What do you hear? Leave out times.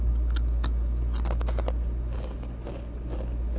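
Close-up crunching and chewing of Takis rolled corn tortilla chips.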